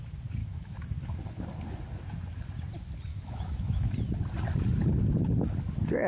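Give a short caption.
Outdoor creek ambience.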